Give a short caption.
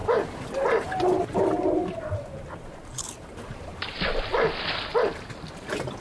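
Dogs barking in a series of short yelps, with drawn-out whines in between.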